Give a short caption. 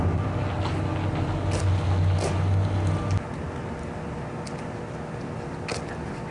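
Steady low engine hum of motor vehicles, with a few faint clicks.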